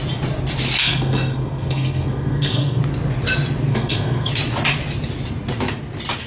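Scattered light metallic clinks and taps of kitchenware, the loudest about a second in, over a low steady hum; the sound cuts off suddenly near the end.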